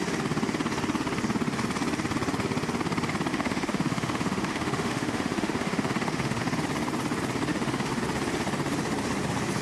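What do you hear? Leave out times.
HH-60W Jolly Green II helicopter running on the ground with its main rotor turning: a steady rumble from the rotor and twin turboshaft engines.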